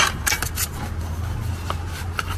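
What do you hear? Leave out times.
Small clicks and light rattles of hands working a seat's wiring plug and metal seat frame loose, over a steady low hum.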